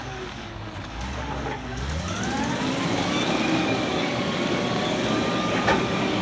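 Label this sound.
forklift engine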